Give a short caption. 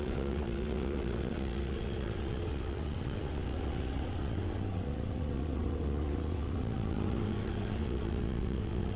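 Honda Talon X side-by-side's parallel-twin engine running at low, varying speed while the machine crawls along a rough dirt trail, its note rising and falling gently.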